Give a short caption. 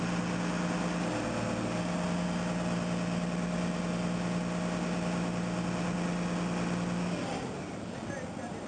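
Heavy diesel engine running steadily at idle.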